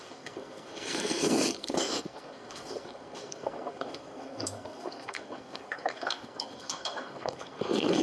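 Table-side eating sounds: chopsticks clicking against ceramic bowls and dishes, with chewing and mouth noises. Two louder rushes of noise stand out, about one and a half seconds in and near the end.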